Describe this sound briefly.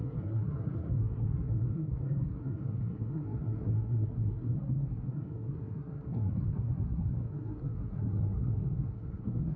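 Car driving steadily on the road.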